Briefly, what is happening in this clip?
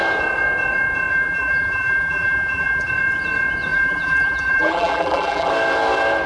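Norfolk Southern freight locomotive's air horn sounding five separate chord blasts as the train approaches, the fourth the shortest, over the rumble of rail cars and a steady high-pitched ring.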